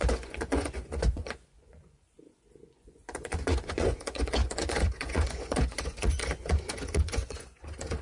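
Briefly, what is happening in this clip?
Cat clawing and scraping at a corrugated cardboard scratcher pad.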